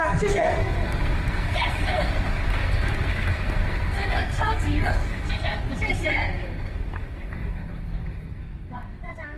Chiang Kai-Shek Memorial Hall, Taipei City - speech
anti–nuclear power, Zoom H4n + Soundman OKM II
Zhongzheng District, Taipei City, Taiwan